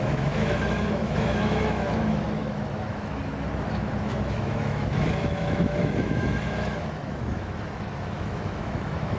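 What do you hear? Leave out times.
Propane-fuelled Yale GLP110 forklift engine running.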